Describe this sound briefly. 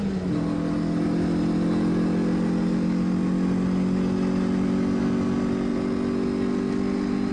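Mazda MX-5's four-cylinder engine running hard, heard from inside the cabin on track.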